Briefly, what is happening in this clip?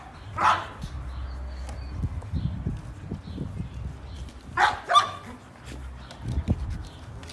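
Dogs barking in short single barks.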